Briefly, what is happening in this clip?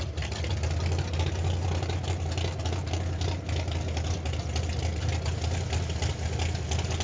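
1969 Camaro drag car's race engine idling through side-exit exhausts: a loud, deep, steady rumble with no revving.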